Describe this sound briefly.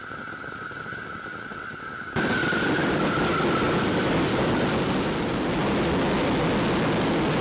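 A huge barrage of firecrackers and fireworks.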